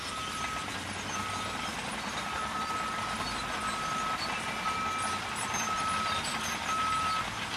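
Reversing alarm beeping a single steady tone about once a second, over a continuous vehicle-like rumble.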